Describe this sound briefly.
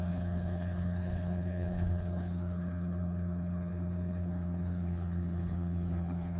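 Hangkai 6 hp two-stroke outboard motor running under way at speed, a loud steady drone that holds its pitch.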